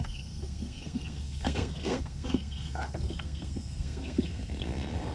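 Electric mobility scooter driving over bumpy grass: a steady low motor hum with irregular knocks and rattles as the scooter jolts, and faint high chirps. About four and a half seconds in, a tone briefly slides in pitch.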